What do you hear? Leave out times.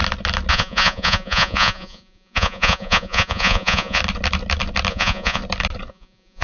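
Typing on a Redragon K530 mechanical keyboard fitted with Gazzew U4Tx tactile switches, double-shot ABS SA-profile keycaps, felt and switch pads.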